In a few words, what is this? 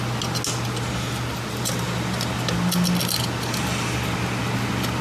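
lock mechanism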